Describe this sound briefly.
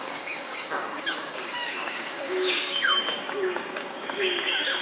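Many birds calling with short chirps and quick falling whistles over a steady high insect drone.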